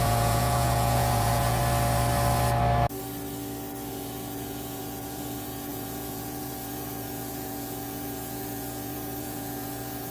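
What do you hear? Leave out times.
A steady machine hum with an even hiss.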